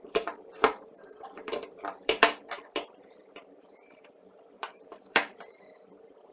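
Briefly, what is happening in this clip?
Irregular knocks, taps and light clatter of a wooden-handled axe being handled and turned on a hard tabletop while a strip of rubber inner tube is wound around the grip.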